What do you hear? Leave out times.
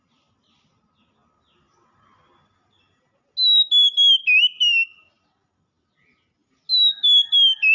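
Oriental magpie-robin singing.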